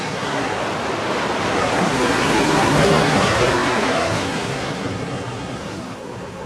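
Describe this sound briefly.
A bird calling over quiet shore ambience: a short run of falling calls.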